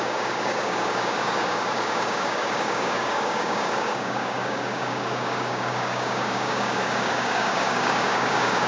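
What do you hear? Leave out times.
Diesel engine of an LKM Ns4 narrow-gauge shunting locomotive running with a steady low drone, under load as it shunts.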